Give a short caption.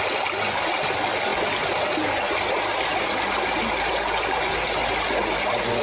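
Stream water running steadily.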